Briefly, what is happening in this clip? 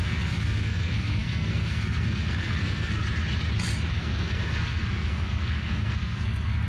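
Freight locomotive air horn sounding for the grade crossing.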